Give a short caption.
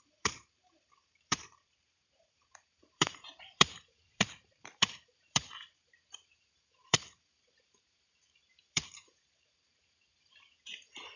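Small curved hand hoe chopping into soft garden soil and scraping it up around an eggplant plant.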